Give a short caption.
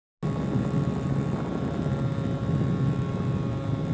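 HobbyKing Bix3 RC plane in flight, heard from a camera on board: the electric motor and propeller give a steady hum with several held tones over the rush of air past the airframe and microphone.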